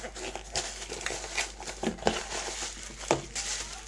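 A small cardboard parcel is opened by hand and a bubble-wrapped item is pulled out. The packaging makes irregular crinkling and rustling, with a few sharper clicks.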